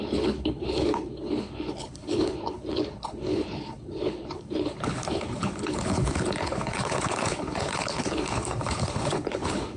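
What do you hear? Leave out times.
A person chewing ridged honey mustard Ruffles potato chips with the mouth near the microphone.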